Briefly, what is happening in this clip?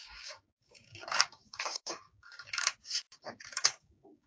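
Scissors cutting through a sheet of red craft paper: runs of crisp snips and paper crackle come in bursts with short pauses between them as the paper is turned and repositioned.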